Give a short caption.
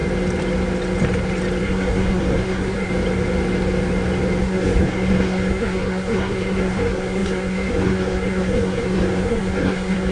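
Steady mechanical hum holding one constant pitch with fainter higher tones over a low rumble, unchanging throughout: room tone with a running machine such as ventilation.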